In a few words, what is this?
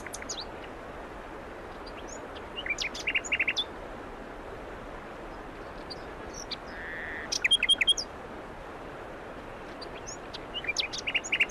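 bird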